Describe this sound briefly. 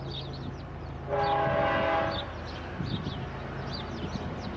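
Diesel freight locomotive approaching with a steady low engine drone that grows louder, sounding its multi-tone air horn in three blasts.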